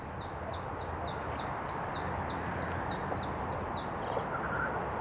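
A small songbird singing a long series of high, quick down-slurred notes, about three a second, that stops about three and a half seconds in. Beneath it runs a steady background rush.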